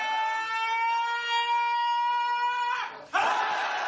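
A single voice holding one long, high cry for about three seconds, its pitch creeping slightly upward, then breaking off; a crowd then bursts into loud shouting for the last part.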